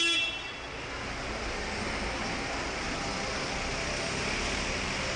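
A vehicle horn sounding, cutting off about half a second in, then steady city street traffic noise.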